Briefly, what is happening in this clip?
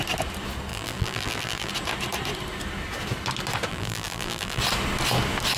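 Small Torx T8 screwdriver turning in a MacBook Pro's hinge screws: faint, irregular clicks and scratches of the bit in the screw heads, coming in small clusters.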